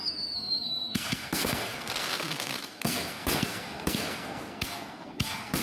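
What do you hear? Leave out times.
Aerial fireworks bursting in quick succession.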